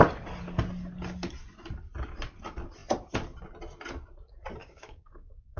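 A cardboard box being cut open and its flap pulled back by hand: a run of irregular scrapes, rustles and knocks of the cardboard.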